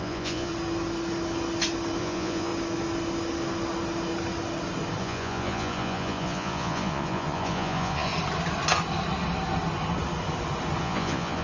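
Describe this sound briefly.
Automatic rigid-box making machines (a gluing and spotter machine and a box forming machine) running.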